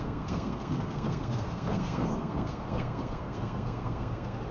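Tram running along its track, heard from inside the passenger cabin: a steady low rumble of wheels and running gear with a few faint clicks, swelling slightly about two seconds in.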